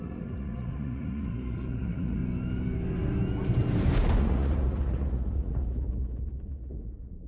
Sound effects > Other
Long Riser Hit PS-002
Effects recorded from the field.